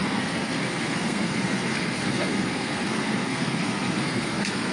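Steady rushing noise inside the cabin of an Airbus A380 at low power on the runway after a rejected takeoff, with a single sharp click about four and a half seconds in.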